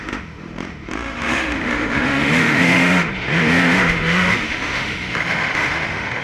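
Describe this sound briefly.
Dirt bike engine revving up and dropping back again and again as it is ridden hard over a dirt track, with scattered knocks.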